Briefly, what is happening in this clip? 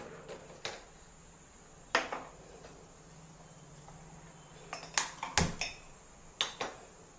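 Metal cookware clinking and knocking around a kadai on a gas-stove grate: about seven sharp clinks, spaced irregularly.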